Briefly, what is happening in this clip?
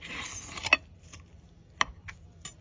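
Cutting food on a plate: soft crunchy crackles as a fork breaks into a crisp-skinned roast potato.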